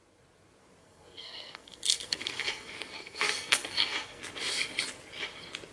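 A saltine cracker topped with tuna salad being bitten and chewed, giving a run of crisp, irregular crunches that starts about one and a half seconds in and goes on for a few seconds.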